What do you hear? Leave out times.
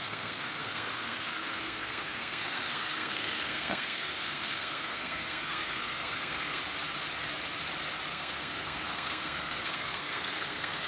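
Several vintage Märklin H0 model trains running on the metal M-track: a steady, hissing rattle of wheels on the stamped-steel rails with the whir of the locomotive motors.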